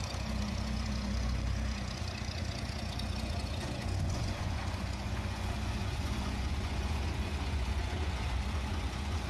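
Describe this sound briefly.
1937 Terraplane pickup's flathead straight-six running steadily, warming up after a cold start.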